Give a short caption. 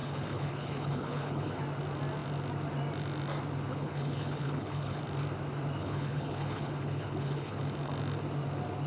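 Steady, unbroken high-pitched chorus of night insects, with a low steady hum underneath.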